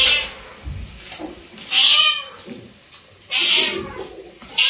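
Mother cat meowing: four short meows, each rising and falling in pitch, about a second and a half apart.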